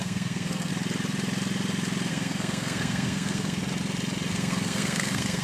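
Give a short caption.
Small motorcycle engine running during a ride.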